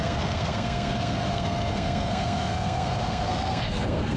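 FPV quadcopter's 2408 1622 kV brushless motors spinning six-inch three-blade props, a steady high whine over heavy wind rush, picked up by the onboard microphone. About four seconds in the whine drops sharply and swings back up as the throttle is chopped and reapplied.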